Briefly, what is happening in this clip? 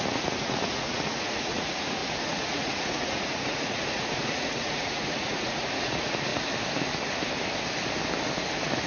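Heavy rain falling steadily on a wet paved street and shop awnings: an even, unbroken rush of rain with no change in strength.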